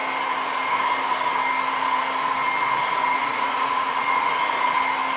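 Small travel hair dryer running steadily: a rush of air with a constant hum and a steady higher whine.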